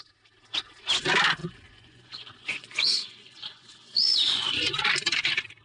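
Birds chirping in short scattered calls, with louder rustling bursts about a second in and again for over a second near the end.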